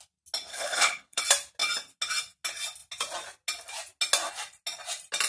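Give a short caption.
Metal spoon clinking and scraping against an aluminium pressure cooker as boiled dal is scooped out of it.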